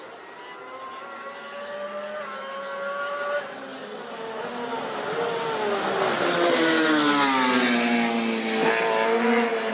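Racing motorcycle engine at high revs approaching along a road, its pitch rising in steps through the gears. It then grows much louder, and the pitch sweeps down before levelling off.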